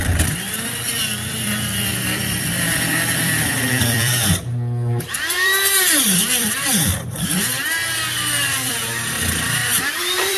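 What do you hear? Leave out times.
Dremel rotary tool with a cut-off wheel cutting into a rusted, seized forward-reverse shifter: the motor's whine sags and climbs in pitch again and again as the wheel bites into the metal and frees.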